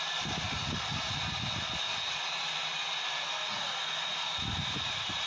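A large stadium crowd screaming and cheering in a steady, high-pitched wall of noise, with low thumps about half a second in and again near the end.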